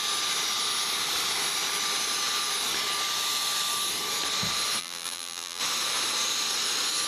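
Cordless stick vacuum running steadily, a constant rushing hiss with a high thin whine over it.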